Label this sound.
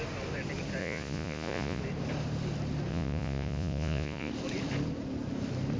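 engine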